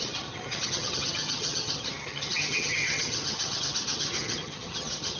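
Ambient birds and insects: a steady, fast high-pitched insect trill, with a short bird call heard twice. A brief low thump comes near the end.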